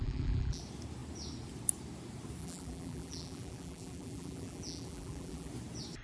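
Steady outdoor background noise with short, high, falling chirps repeating every half second to a second, after a brief low rumble at the start.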